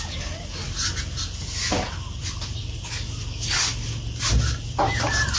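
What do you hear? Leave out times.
Chickens clucking now and then among scattered sharp clicks and knocks.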